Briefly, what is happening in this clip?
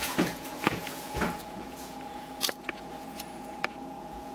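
Small clicks and taps of hands working on a disassembled mobile phone, pressing and fitting its small metal and plastic parts into place.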